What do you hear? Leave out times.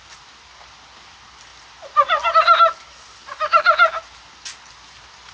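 Korean brown frogs (mountain frogs) croaking in their early-spring breeding chorus.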